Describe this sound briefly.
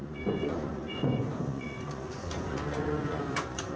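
Caterpillar forklift's engine running and revving up and down as it manoeuvres, with a few sharp metallic knocks.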